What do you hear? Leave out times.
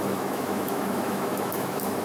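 Small painted plastic Gunpla head parts clicking and tapping as they are handled and pressed together: several light clicks.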